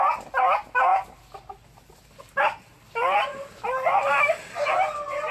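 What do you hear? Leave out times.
Young hound dogs barking and yelping over and over in quick runs, with short pauses between bouts: the baying of a puppy on the chase after a rabbit.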